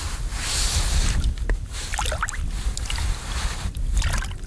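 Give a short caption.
Wind buffeting the microphone in a steady low rumble, over repeated short rustling and scraping sounds of winter clothing and hands working the line at an ice-fishing hole.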